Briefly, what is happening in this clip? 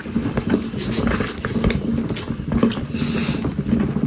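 Homemade toy washing machine tumbling a small towel in water.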